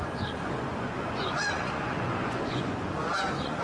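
Birds calling outdoors: a short call about one and a half seconds in, then a louder one near the end followed by another, over faint high chirps repeating every second or so.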